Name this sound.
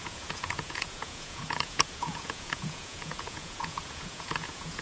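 tennis ball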